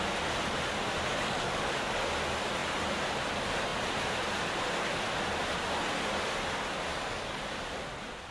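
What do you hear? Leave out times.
Water released through the opened spillway of the Imatra hydroelectric dam, rushing down the concrete chute into the Vuoksi rapids with a loud, steady roar.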